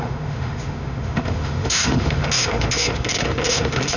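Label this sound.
ratchet wrench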